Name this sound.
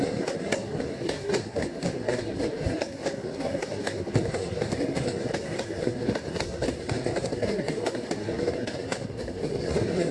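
train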